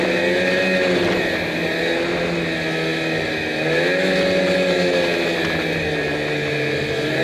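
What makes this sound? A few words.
snowmobile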